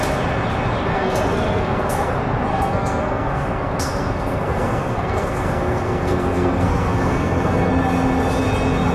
down in the tunnels under the highway, Austin TX
working with the acoustic space of some drainage tunnels under the highway interchange near downtown Austin
TX, USA, 19 March 2010